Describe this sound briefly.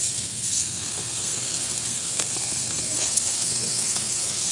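Small garden irrigation sprinkler spraying with a steady hiss, with a few faint short ticks.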